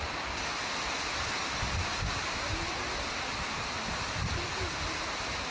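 Heavy monsoon rain falling in a steady hiss, with a few brief low thumps.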